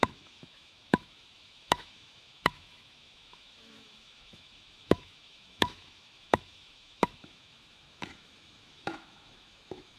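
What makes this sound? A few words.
chopping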